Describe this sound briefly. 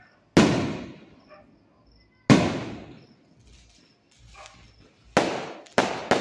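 Aerial firework shells bursting overhead.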